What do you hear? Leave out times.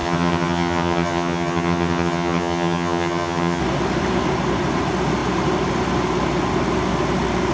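JCB backhoe loader's diesel engine running steadily.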